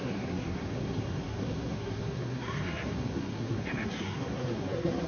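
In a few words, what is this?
bird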